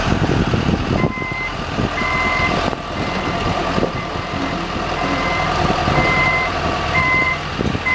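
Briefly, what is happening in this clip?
2007 John Deere 160D LC excavator's diesel engine running while the machine moves on its tracks.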